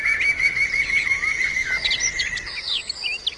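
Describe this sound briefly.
Songbirds chirping.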